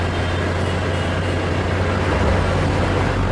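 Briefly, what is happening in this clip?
City bus engine running with a steady low drone and road noise while the bus drives.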